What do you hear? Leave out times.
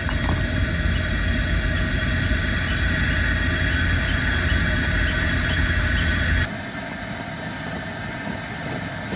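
Outdoor ambience of wind rumbling on the microphone, with insects calling in a steady high drone and a regular pulsing chirp.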